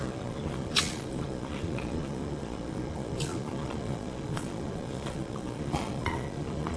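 A person eating: chewing with scattered sharp mouth clicks and smacks, over a steady low hum.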